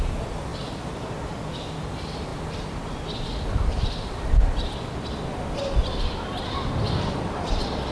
вулиця Рєпіна, Вінниця, Вінницька область, Україна - Alley12,7sound6soundunderthebridge
Ukraine / Vinnytsia / project Alley 12,7 / sound #6 / sound under the bridge